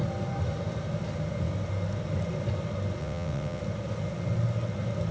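A steady low mechanical hum, like a fan or motor running, with a faint thin high tone above it.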